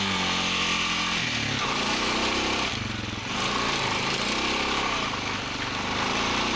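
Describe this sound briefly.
Honda Foreman 500 ATV's single-cylinder engine running under load as the quad rides through a couple of inches of snow.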